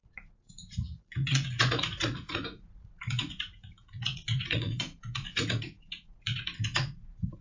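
Typing on a computer keyboard: a few separate clicks at first, then a quick run of keystrokes from about a second in until just before the end, as a short phrase is typed.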